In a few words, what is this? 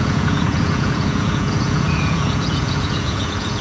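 background rumble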